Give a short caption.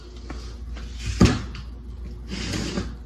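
Light knocks and clunks of tools and parts being handled and set down.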